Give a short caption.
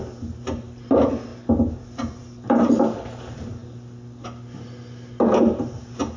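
Screwdriver tightening the mounting screws of an InSinkErator quick-lock disposal mount against a composite sink, little by little.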